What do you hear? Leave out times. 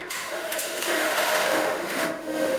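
Steel flat bar scraping and sliding against the cast-iron vise and bed of a metal band saw as it is pushed into place.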